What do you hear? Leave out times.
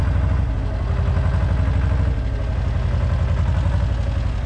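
Zettelmayer ZL 401 Serie B wheel loader's diesel engine running close by as the machine carries and sets down a stack of square hay bales on its bale fork.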